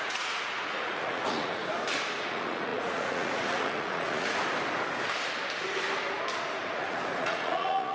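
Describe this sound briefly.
Ice hockey game sounds in a rink: a steady hubbub of crowd and player voices, broken by scattered sharp knocks and thuds of sticks, puck and bodies against the boards.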